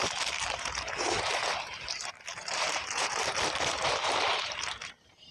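Plastic bags crinkling and rustling as a large outer shipping bag is pulled open and lifted off the small water-filled fish bags inside; the rustling stops about five seconds in.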